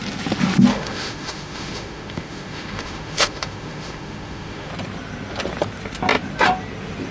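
Scattered handling sounds as hands work rolled taro leaves, coated in gram-flour paste, on a steel plate. Two low thuds near the start are the loudest, with a few sharper clicks around three and a half and six and a half seconds in.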